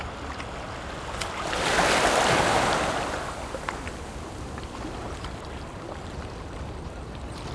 頭城鎮大里里, Yilan County - sound of the waves
Sound of the waves
Zoom H6 MS mic + Rode NT4